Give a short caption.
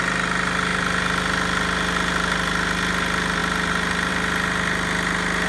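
A KHD (Deutz) F1L 210 D single-cylinder air-cooled diesel runs steadily, driving a military generator set.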